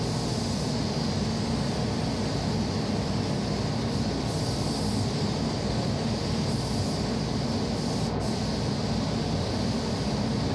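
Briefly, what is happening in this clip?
Steady loud rush of air in an automotive paint spray booth: the booth's ventilation fans run while a spray gun hisses as paint is sprayed onto car body panels.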